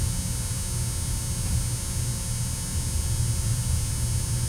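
Steady low electrical hum with faint room tone, no distinct strokes or knocks.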